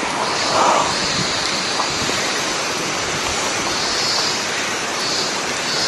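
Steady outdoor hiss in a wooded creek gorge, with a high-pitched trill coming and going in short stretches of about half a second to a second, and a brief mid-pitched sound about half a second in.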